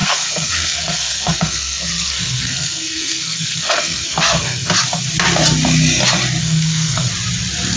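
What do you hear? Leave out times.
Metal spatula scraping and knocking irregularly against a wide black pan as chopped egg and vegetables are stir-fried, over a steady sizzle.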